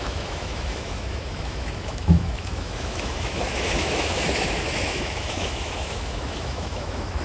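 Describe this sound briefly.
Sea waves washing over a rocky shore, with a steady low rumble of wind on the microphone.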